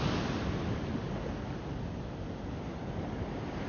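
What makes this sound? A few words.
surf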